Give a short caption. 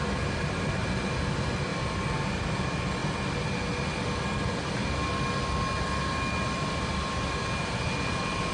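Rubber extrusion and vulcanization line running: a steady mechanical hum and rumble with a faint steady whine.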